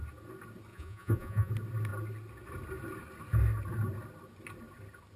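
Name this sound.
fish handling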